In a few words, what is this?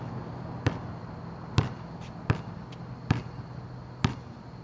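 basketball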